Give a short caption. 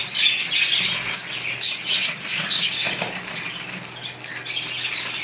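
Caged pet birds chirping and squawking, with the crinkle of a plastic bag as plaster of Paris powder is poured into a plastic bucket.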